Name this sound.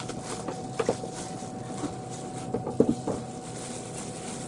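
plastic wrap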